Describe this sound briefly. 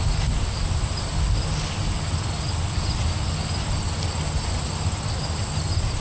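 Insects chirping: a steady high trill and a repeated pulsing chirp, over a louder uneven low rumble.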